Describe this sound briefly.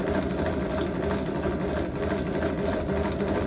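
A small electric machine motor running steadily in long stretches.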